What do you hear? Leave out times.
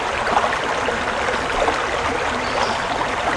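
Shallow river running over rocks in a riffle: a steady rush and babble of water.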